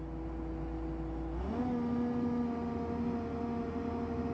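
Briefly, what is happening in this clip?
Hyundai R215L excavator's diesel engine running just after start-up, holding a steady idle.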